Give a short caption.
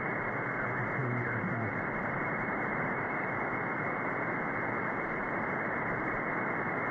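Steady static and hiss from an SDRplay RSPduo software-defined receiver tuned to 1.930 MHz on the 160-metre ham band, the noise limited to a narrow voice band.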